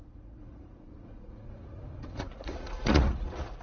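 Car pulling away from a stop with a low engine hum, then a single loud crunching impact about three seconds in: a low-speed collision with another car.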